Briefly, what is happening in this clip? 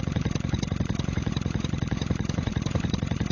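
1920s Jacobsen hit-and-miss engine running steadily, firing in a fast, even rhythm without gaps.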